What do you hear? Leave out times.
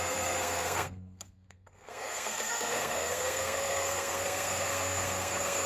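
EGO 14-inch cordless electric chainsaw running at a steady whine as it cuts a hardwood block on a nearly flat battery.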